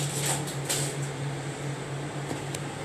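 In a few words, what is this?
kitchen handling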